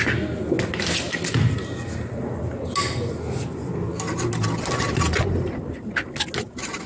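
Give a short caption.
A knife blade scraping and clicking against the inside of a metal engine air pipe, working loose thick oily carbon deposits. It comes as scattered short scrapes and taps.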